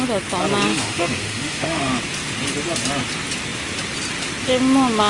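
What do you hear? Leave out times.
Men talking in conversation.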